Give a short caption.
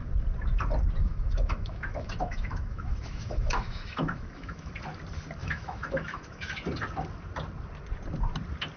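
Small waves lapping and slapping irregularly against an aluminium fishing boat's hull, over a low steady rumble.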